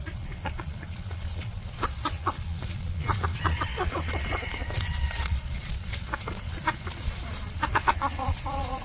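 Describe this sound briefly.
Phoenix bantam roosters crowing several times, with clucking and short clicks between the calls.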